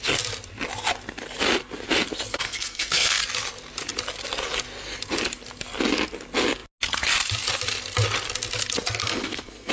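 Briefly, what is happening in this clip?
Close-up crunching of hard ice being bitten and chewed: bites into slabs of frozen coloured ice, with dense, irregular crackling and cracking as the ice breaks between the teeth.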